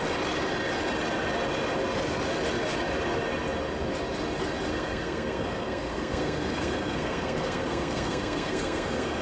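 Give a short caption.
Empty coal hopper cars of a freight train rolling past close by: a loud, steady rumble of steel wheels on rail, with occasional clicks.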